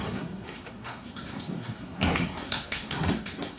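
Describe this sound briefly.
A few knocks and rustles from a stainless steel kitchen trash can as packaging is thrown in.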